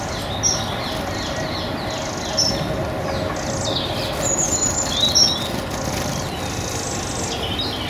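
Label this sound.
bird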